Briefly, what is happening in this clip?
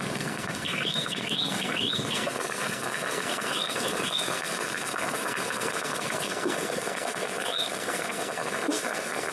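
Chicken soup boiling hard in a metal wok over a wood fire: steady bubbling with many small pops.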